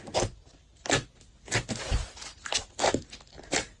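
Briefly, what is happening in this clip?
Hands squishing, stretching and pressing slime, making irregular sticky clicks and pops from trapped air. The sounds come in clusters, with a couple of brief pauses.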